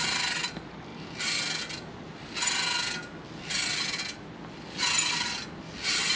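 Swing creaking at its hangers on the metal frame, six squeaks about one every 1.2 seconds, one with each pass of the swing.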